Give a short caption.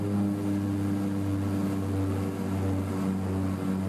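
Seaplane's propeller engine droning steadily in flight, heard from inside the cabin.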